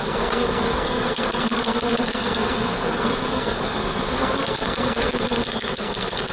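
Honeybees buzzing in a steady hum around an open hive. Two short runs of rapid ticking, about ten ticks a second, come about a second in and again near the end.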